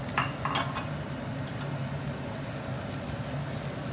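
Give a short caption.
Vegetables sizzling as they fry and are stirred in a pot.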